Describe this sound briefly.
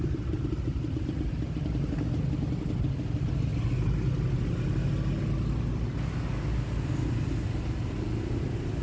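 Motorcycle engine running in slow stop-and-go traffic, under a heavy, steady low rumble of road and wind noise on the rider's camera.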